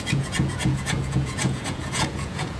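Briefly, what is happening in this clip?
A steel spatula scrapes and stirs grated carrots boiling in milk in an iron kadhai, with a run of quick scraping strokes against the pan.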